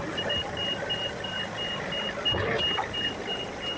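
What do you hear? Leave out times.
Forklift running and moving about at close range, with two spells of rapid warning beeps from its alarm and a few sharp metal knocks.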